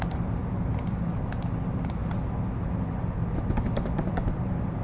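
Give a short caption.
Typing on a computer keyboard.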